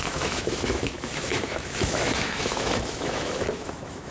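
Rustling and crackling of plastic wrap and foam packing peanuts as hands dig through a shipping box, with scattered sharp clicks and knocks.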